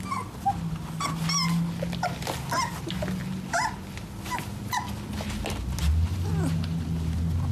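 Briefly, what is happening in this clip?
A litter of four-week-old sheepadoodle puppies at play, giving many short high squeaks and yips scattered throughout over a low rumble.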